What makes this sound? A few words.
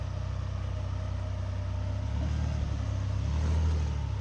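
jeep engine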